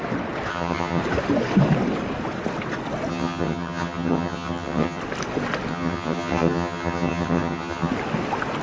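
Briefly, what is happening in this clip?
Sea water churning and splashing as a swimmer goes under.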